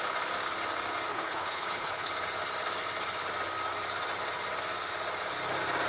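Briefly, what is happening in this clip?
Vertical milling machine running.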